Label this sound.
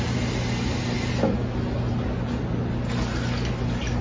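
faucet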